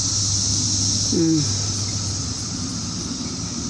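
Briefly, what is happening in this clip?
Steady, high-pitched chorus of periodical cicadas (Brood X) singing.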